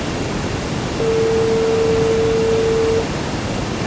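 A faint, steady, single-pitched tone held for about two seconds over near silence: the ringing tone of an outgoing call waiting to be answered.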